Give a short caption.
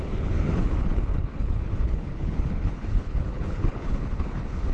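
Motorcycle riding at steady speed: wind rushing and buffeting over the camera microphone, with engine and tyre noise underneath.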